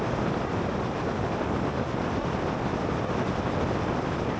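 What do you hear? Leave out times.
Columbia 400 light aircraft in flight, heard through a camera mounted outside the airframe: a loud, steady, unchanging rush of airflow and engine noise.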